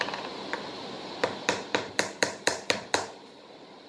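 About one and a half seconds in, a run of about eight quick, sharp taps, roughly four a second: a small plastic glue bottle knocked against a small bowl to get out the last of its glue, the bottle running empty.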